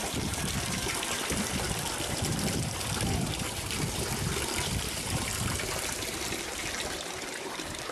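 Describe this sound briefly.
Fountain water pouring steadily from a spout and splashing into a stone basin.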